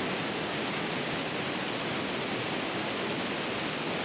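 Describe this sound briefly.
Athabasca Falls, a large waterfall on the Athabasca River: a loud, steady rush of heavy whitewater pouring over the rock lip and churning in the gorge below.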